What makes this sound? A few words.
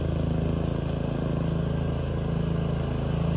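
brush mower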